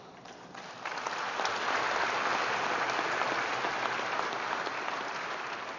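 An audience applauding, starting about a second in and slowly tapering off.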